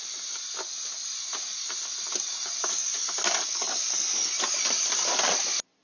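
Electric-motor-driven LEGO walking machine running: a steady high hiss with irregular small clicks and clatters from its plastic gears and legs, and one sharper click about three and a half seconds in. The sound cuts off suddenly just before the end.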